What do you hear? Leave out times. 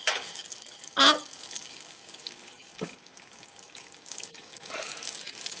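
A whole egg frying in hot oil in a small nonstick pan.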